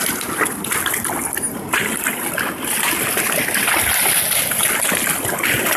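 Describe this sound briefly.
Muddy floodwater rushing and splashing in a fast, full channel: a steady rush of water with constant small splashes.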